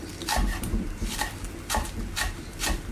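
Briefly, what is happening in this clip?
Chef's knife chopping chives on a wooden chopping board.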